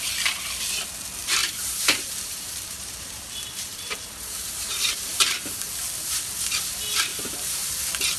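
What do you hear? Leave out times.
Noodles and shredded cabbage sizzling in a large iron wok as they are stir-fried, with a steady hiss and a metal spatula clanking and scraping against the wok at irregular intervals.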